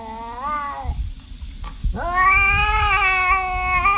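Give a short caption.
Tabby cat yowling in three long drawn-out calls.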